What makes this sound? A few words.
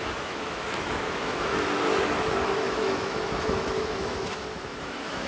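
traffic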